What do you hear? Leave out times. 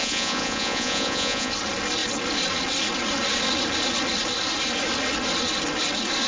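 A loud, harsh, steady drone of many held tones over a noisy hiss, with no change in pitch or level.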